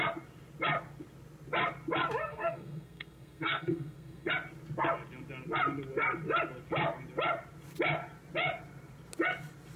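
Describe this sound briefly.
Dog barking over and over in quick runs of two to five barks with short pauses between runs, over a steady low hum, heard as playback through a screen's speaker.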